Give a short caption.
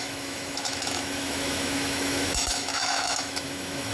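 Steel bolts clinking against one another in the hand and against a steel plate as they are set down one at a time, in irregular sharp clicks. A steady low hum runs underneath.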